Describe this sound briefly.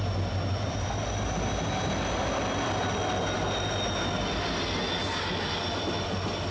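WDP4D diesel-electric locomotive, with its EMD 16-cylinder two-stroke engine, drawing near and passing at speed.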